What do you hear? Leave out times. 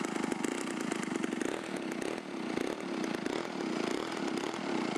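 Engines of several large radio-controlled aerobatic planes running at high throttle as they hang in a prop hover: a buzzing drone of several pitches at once.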